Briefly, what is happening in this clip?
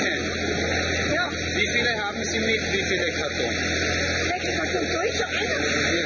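Several people talking over one another, with a steady low engine hum underneath.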